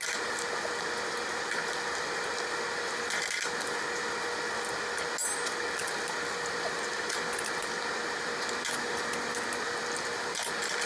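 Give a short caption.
Serving utensils knocking and scraping against a metal stockpot and lid as seafood is lifted out of the broth.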